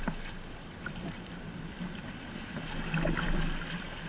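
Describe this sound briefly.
Sea water lapping and sloshing against a kayak's hull as it is paddled.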